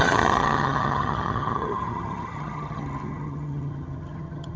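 Turbocharged snowmobile engine pulling away after passing close by. Its note falls steadily in pitch and fades, with a hiss of thrown snow at the start.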